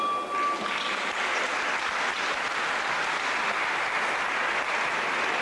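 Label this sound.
bell, applause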